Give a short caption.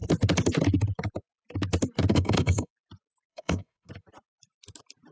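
Fast typing on a computer keyboard in two quick runs of key clicks.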